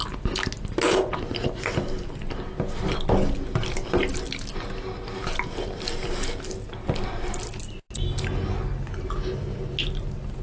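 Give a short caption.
Close-miked wet squelching and dripping of a hand mixing rice into oily mutton curry on a steel plate, with gravy poured from a bowl onto the plate.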